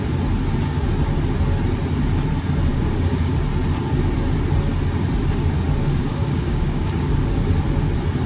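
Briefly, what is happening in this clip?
A steady low rumbling background noise with a faint constant hum in it, unchanging throughout.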